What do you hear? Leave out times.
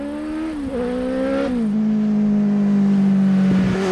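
Yamaha FZS1000's inline-four through a Mivv GP aftermarket exhaust, accelerating hard past: the engine note climbs and drops back with each upshift.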